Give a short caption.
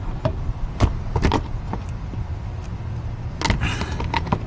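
Low, steady rumble of the Chevy Blazer's engine running with its valve cover off. Sharp clicks and knocks come now and then.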